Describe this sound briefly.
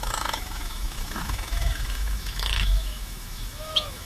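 Society finches bathing in a shallow water dish.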